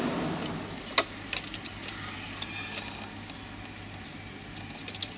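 A crow's beak clicking and tapping against a small glass jar of water on a wooden window sill: a few light, scattered clinks and taps.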